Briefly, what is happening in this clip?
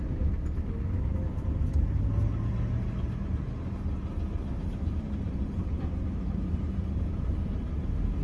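Diesel engine of a Volvo vehicle running steadily under way, heard from inside its cab, with a low rumble throughout.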